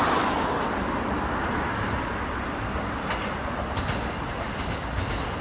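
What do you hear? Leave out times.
JR Kyushu KiHa 220 diesel railcar running past, its engine running and its wheels clattering over rail joints.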